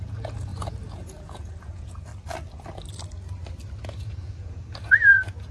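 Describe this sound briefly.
Stray dog feeding from a plastic bowl: irregular clicks and smacks of its mouth and teeth in the bowl.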